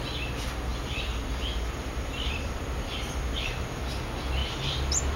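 A small bird chirping: a series of short, high chirps at uneven intervals, about two a second, with one quick rising note near the end. A steady low hum runs underneath.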